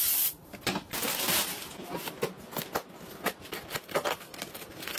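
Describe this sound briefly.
A run of handling noises: plastic and cardboard rustling and clicking as food-storage bags are pulled from their box.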